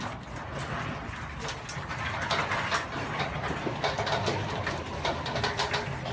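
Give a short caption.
Small remote-controlled electric tracked dozer at work pushing rubble: steady mechanical running with frequent clanks and knocks as it moves the debris.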